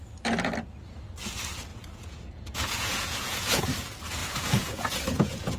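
Large plastic garbage bag rustling and crinkling as it is rummaged through, with a few light knocks of items being handled.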